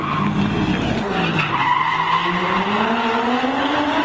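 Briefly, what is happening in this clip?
Drift cars sliding sideways: engines rev up and fall back again and again as the throttle is worked, with tyres squealing under the wheelspin.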